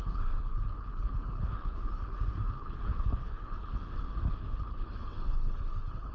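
Wind buffeting the action camera's microphone in uneven gusts, over the steady wash of surf breaking on the beach.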